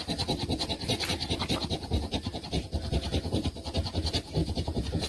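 A large coin scraping the coating off a scratch-off lottery ticket in quick, repeated strokes.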